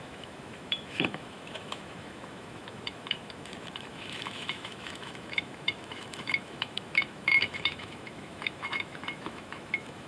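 Irregular small metallic clicks and clinks of the electric ATV winch's greased planetary gears and carrier knocking together as they are handled and fitted by hand, with a cluster of the loudest clinks about seven and a half seconds in.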